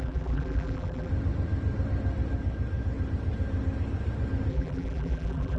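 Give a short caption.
Diesel locomotive idling: a steady, loud low rumble with a constant hum over it.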